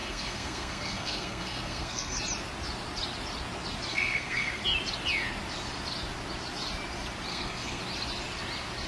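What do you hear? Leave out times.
Nature ambience.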